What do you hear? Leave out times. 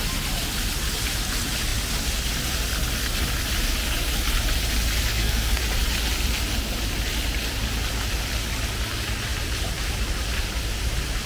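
Steady outdoor city ambience: a constant low rumble with an even hiss over it, and no single sound standing out.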